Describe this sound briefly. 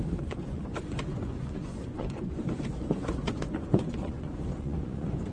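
A vehicle driving slowly over a rough forest dirt track: a steady low rumble of engine and tyres, with irregular knocks and rattles as it jolts over the uneven ground.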